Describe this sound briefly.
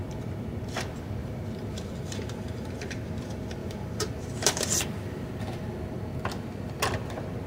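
Scattered light clicks and taps of plastic parts as a Lionel O-gauge model locomotive is handled and fingers work at its wheel trucks.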